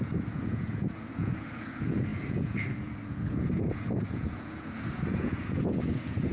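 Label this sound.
wind noise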